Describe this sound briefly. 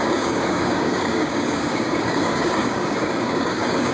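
A freight train of ethanol tank cars rolling steadily past, its steel wheels running on the rails.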